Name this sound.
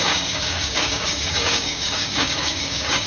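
coffee roaster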